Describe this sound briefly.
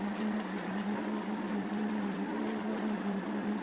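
Machinery running: a steady low hum with a hissing, crackling noise over it.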